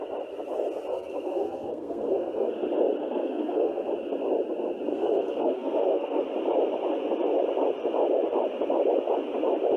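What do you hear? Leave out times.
Sonoline B 3 MHz pocket fetal Doppler playing pulsing heartbeat sounds through its speaker, with the mother's artery and the fetus's heartbeat both picked up at once, at about 11 weeks of pregnancy.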